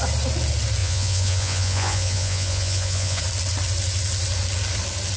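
Burger patties and frozen fries sizzling on a hot tabletop flat-top griddle: a steady frying hiss over a low, steady hum.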